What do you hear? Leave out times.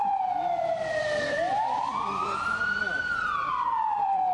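A vehicle siren wailing.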